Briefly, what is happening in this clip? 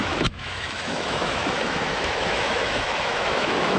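A dense crowd of farmed catfish thrashing and splashing at the water's surface in a feeding frenzy, a continuous churning rush of water.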